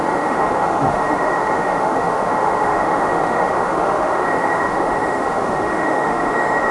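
Boeing 787-9's Rolls-Royce Trent 1000 turbofan engines running steadily at taxi power: an even hiss with a high whine held on one pitch.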